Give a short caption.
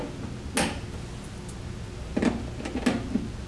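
Sharp plastic clicks and knocks of small network cable identifiers being handled and plugged into RJ45 wall jacks: about eight separate clicks at uneven intervals.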